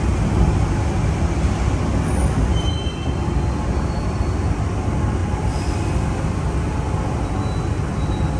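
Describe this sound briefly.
London Underground Waterloo & City line train (1992 stock) pulling into the platform.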